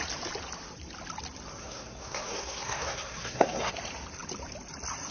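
Shallow muddy water sloshing and trickling as hands dig and grope through it along the river bottom, with a brief sharp sound about three seconds in.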